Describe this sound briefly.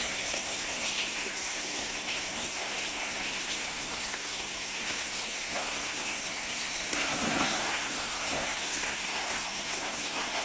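Steady rush of hot spring water running through open stone channels and over wet ground, with occasional light footsteps on gravel.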